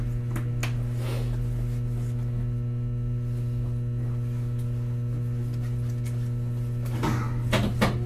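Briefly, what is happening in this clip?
Standing electric tram, a Hakodate City Tram 3000-series car, giving off a steady electrical hum from its onboard equipment while stopped at a stop.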